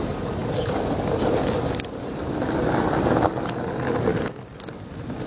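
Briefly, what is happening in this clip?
Rainy street ambience: a steady wet hiss and rumble, with wind buffeting the microphone. It swells and fades a few times.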